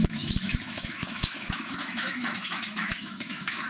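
A small group applauding: many scattered, irregular hand claps.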